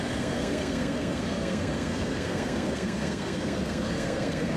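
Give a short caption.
Freight train's covered hopper cars rolling past close by: a steady, loud rumble and clatter of steel wheels on the rails that holds constant throughout.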